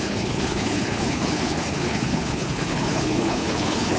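Hino 500 Euro 4 tanker truck's diesel engine running steadily as the truck crawls through deep mud, a low, even engine drone.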